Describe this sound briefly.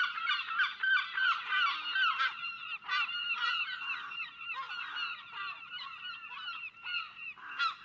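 A flock of birds calling continuously, many short, overlapping pitched calls.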